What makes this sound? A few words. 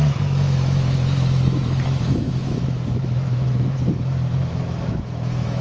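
motorcycle engine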